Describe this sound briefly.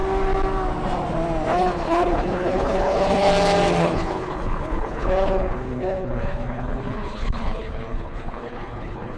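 Several race cars' engines revving through a run of corners.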